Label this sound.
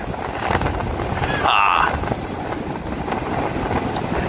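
wind noise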